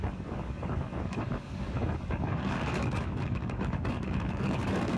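Wind buffeting a phone's microphone, with road and truck noise from a car riding on the flatbed of a moving tow truck. The rushing grows louder and harsher about three seconds in.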